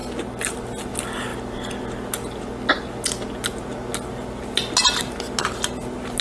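A person chewing french fries, with scattered soft crunches and mouth clicks. A few clicks near the end as fingers pick more fries off the plate.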